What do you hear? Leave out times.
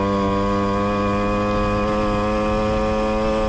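Tomos moped's 49 cc two-stroke single running under throttle through a Tecno Bullet exhaust, its pitch climbing slowly and steadily as it picks up speed.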